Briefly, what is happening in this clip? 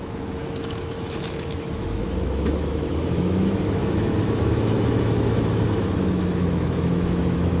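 Cabin sound of a 2005 Gillig Low Floor transit bus under way.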